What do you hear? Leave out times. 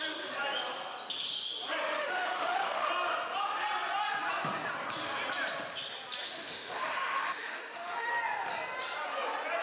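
Live game sound of high school basketball on an indoor court: the ball bouncing on the hardwood floor and players' and coaches' voices calling out.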